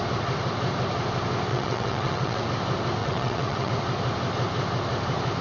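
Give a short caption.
A stationary diesel passenger train's engines running at idle: a steady, unchanging sound with no pull-away.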